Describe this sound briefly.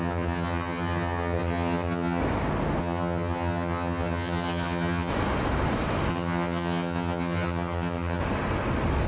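Distant jet engines of a Boeing 737 airliner running steadily as it rolls along the runway, an even rushing noise with a low hum underneath.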